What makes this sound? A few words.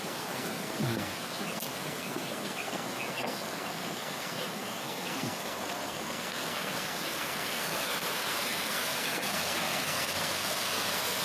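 river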